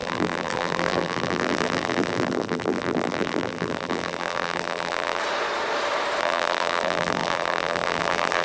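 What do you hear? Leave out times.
Ludmilla-type diesel locomotive of the DB Class 232 family running as it slowly hauls a train of hopper wagons.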